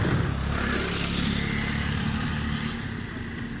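A motor scooter passing on a wet street: the hiss of its tyres swells to a peak around a second in and then fades, over a steady low engine hum.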